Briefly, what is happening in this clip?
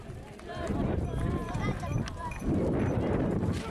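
Hooves of a close-packed line of white Camargue horses advancing together over dry, dusty ground, a dense shuffle of many hoofbeats, with crowd voices over it.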